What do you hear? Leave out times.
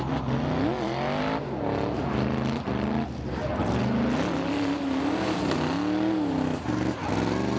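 Drift car engine revving hard through slides.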